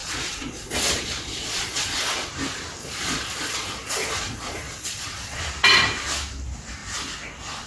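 Cutlery scraping and tapping on a plate while eating, with one sharp, ringing clink about five and a half seconds in.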